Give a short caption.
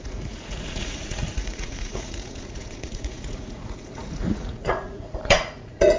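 Metal pan and dishes being handled: a few sharp clanks as the oven-hot pan and a plate are set down.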